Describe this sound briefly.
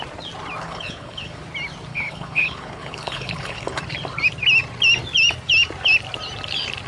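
A group of domestic ducklings peeping, a busy chatter of short high chirps.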